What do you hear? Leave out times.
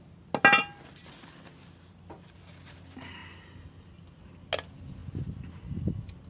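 Metal-on-metal clinks and taps from handling steel brake caliper parts and slide pins: a quick run of light clinks.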